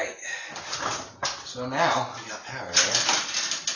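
A man's voice making sounds without clear words, with a burst of handling clatter about three seconds in.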